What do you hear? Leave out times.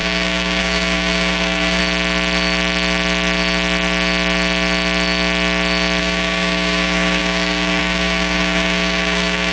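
Steady, faint electrical mains hum with a ladder of overtones over light hiss, unchanging throughout.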